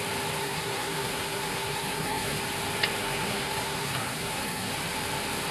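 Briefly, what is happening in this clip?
Steady air-conditioning hiss and hum inside an Airbus A320 cockpit, with the engines not yet started.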